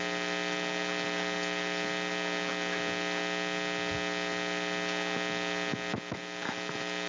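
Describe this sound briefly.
Steady electrical mains hum, a buzz with many evenly spaced overtones, in the meeting's audio feed.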